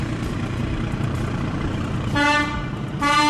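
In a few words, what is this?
ship horn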